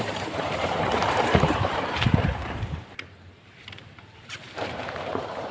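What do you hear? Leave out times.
RC crawler truck driving through long grass close by, its tyres and body brushing and scraping the stalks in a rising rustle.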